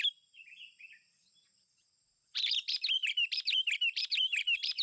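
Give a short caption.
Sooty-headed bulbul singing loudly.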